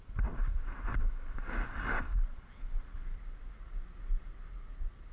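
Footsteps and shoe scuffs of a player moving on a hard tennis court, with one sharp knock about a second in. Low wind rumble on the microphone runs under it.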